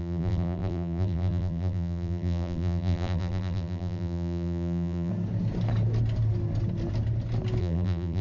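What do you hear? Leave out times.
Timbco feller buncher's diesel engine running steadily under hydraulic load while the felling head works logs, with a few sharp knocks scattered through.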